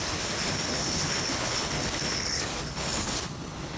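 USB-rechargeable electric arc lighter firing at a candle wick: a steady high-pitched buzzing hiss that cuts off about three and a half seconds in.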